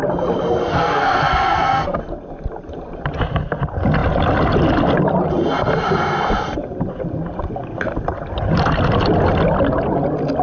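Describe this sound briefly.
Scuba diver breathing through a regulator underwater.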